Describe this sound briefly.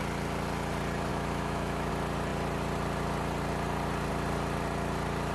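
Ridgid 7000-watt portable generator's engine running steadily on gasoline, with the natural gas conversion kit still installed.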